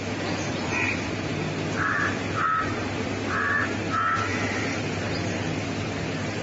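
A bird calling: four short calls in two pairs around the middle, with a fainter, higher call before them and another near the end, over a faint steady background.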